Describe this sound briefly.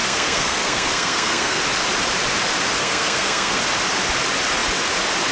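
Mountain stream rushing over rocks in small cascades, a steady close rush of water.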